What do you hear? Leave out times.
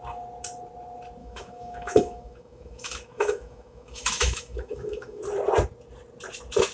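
Model railroad track switches with plastic roadbed and the loose plastic packaging being handled: scattered crinkles and rustles with light plastic clicks and rattles as the pieces are lifted and turned over.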